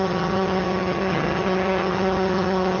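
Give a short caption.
Model airplane's motor and propeller running with a steady whine heard from on board, holding pitch.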